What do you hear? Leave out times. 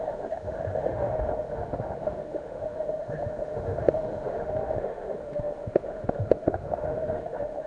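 Muffled underwater ambience heard through a submerged camera: a steady, dull water hiss and swash.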